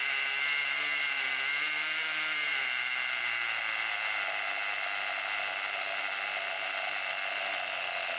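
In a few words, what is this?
model engine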